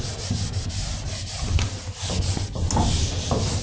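Whiteboard eraser wiping across a whiteboard in repeated back-and-forth strokes, a steady rubbing swish.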